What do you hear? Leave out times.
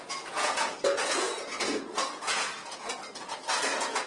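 Metal scoop clanking and scraping against a large steel pan as rice is dished out, with ceramic plates clinking.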